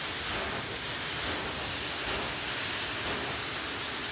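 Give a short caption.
Jet engines of drag cars running at the starting line: a loud, steady rushing hiss.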